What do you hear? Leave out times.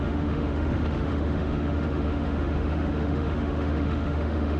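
Heavy construction-equipment diesel engine running steadily under work, loud and even.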